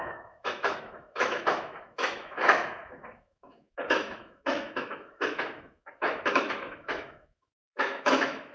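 Repeated knocking on the thin sheet-metal drums of a woodworking dust collector as they are fitted onto the blower housing, about three knocks a second, each ringing briefly, with a couple of short pauses.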